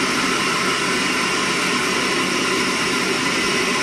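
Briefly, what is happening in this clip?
Horizontal band sawmill running steadily, its blade cutting lengthwise through a squared log of yellow resin wood.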